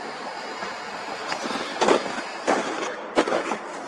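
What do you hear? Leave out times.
Steady outdoor background hiss.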